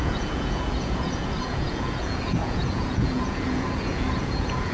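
Indian Railways diesel locomotive running with a steady low rumble, with a couple of sharp knocks in the middle.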